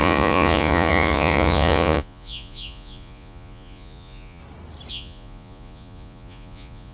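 Steady outdoor background noise with faint bird calls, cutting off abruptly a little under two and a half seconds in. After that, much quieter, a few short sharp bird chirps and a thin high whistle.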